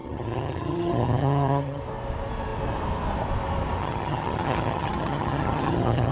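Car engine accelerating, its pitch climbing for about two seconds, then a loud steady rush of road noise, then climbing again near the end.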